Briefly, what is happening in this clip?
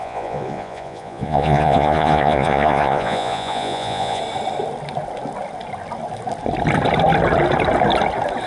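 Scuba diver breathing through a regulator.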